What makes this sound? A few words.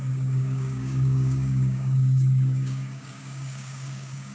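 motor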